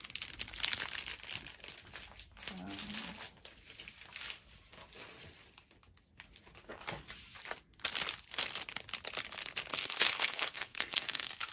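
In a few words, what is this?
plastic bag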